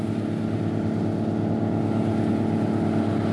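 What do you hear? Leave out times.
Gleaner R75 combine harvester's diesel engine and threshing machinery running steadily under load while harvesting wheat, growing louder as the machine comes closer.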